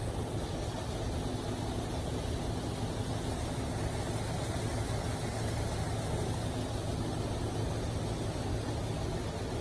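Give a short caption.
Heavy tanker trucks' diesel engines idling: a steady low hum.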